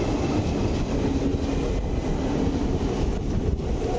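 Passenger coaches of the Shalimar–Puri Sri Jagannath Express rolling past on the arrival, a steady noise of wheels running on the rails that is strongest in the low range.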